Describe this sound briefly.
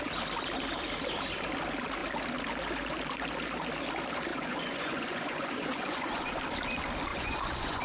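Small spring-fed woodland stream trickling steadily.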